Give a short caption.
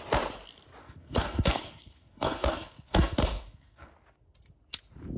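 CZ Shadow 2 pistol fired rapidly in an IPSC stage.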